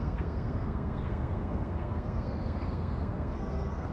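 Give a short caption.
Many short, high bird chirps in bouts over a steady low outdoor rumble, with a couple of brief clicks.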